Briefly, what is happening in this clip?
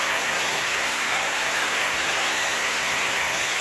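Heavy rain with floodwater rushing down a cobbled street, a steady loud rushing of water.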